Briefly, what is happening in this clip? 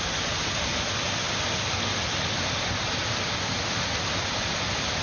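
Steady rushing noise of water tumbling down a small rocky cascade waterfall.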